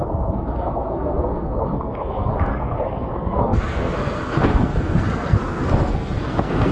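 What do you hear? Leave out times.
Wind buffeting the microphone over the rush of choppy sea, with water splashing from paddle strokes and against the hull of a fishing kayak being paddled out into the wind.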